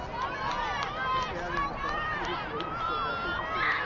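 Girls' voices calling and shouting across an open lacrosse field, several at once and high-pitched, with a few sharp clicks among them.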